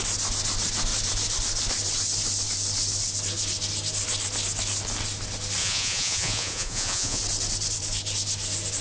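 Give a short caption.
Close-miked ASMR hand sounds: palms and fingers rubbing together and brushing over a furry microphone windscreen, a dense scratchy hiss that swells and fades. A steady low hum runs underneath.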